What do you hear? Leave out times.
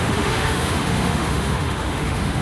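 Steady low rumble of road traffic.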